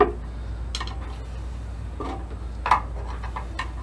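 Metal hand tool clinking and tapping against a John Deere tractor's engine parts during a water pump replacement: about five short, irregular clinks, the sharpest about three seconds in.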